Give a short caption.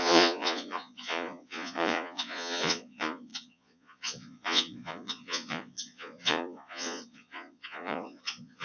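Close-up eating sounds: a rapid, irregular run of wet chewing and lip smacks from two people, with fingers working rice on a banana leaf, over a faint steady low hum.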